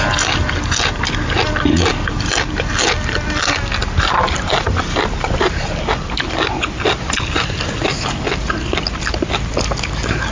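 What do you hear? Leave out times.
People biting and chewing crunchy raw vegetables such as yardlong beans, with a steady run of crisp crunches and clicks.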